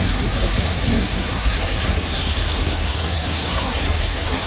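Steady outdoor noise beside a river pool, with a low, uneven rumble of wind on the microphone and a few faint, short distant calls.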